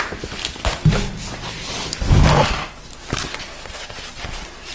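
Handling noises: a few sharp knocks and clicks, a dull thump about a second in, and a brief rustle about two and a half seconds in, as the canvas and camera are moved about.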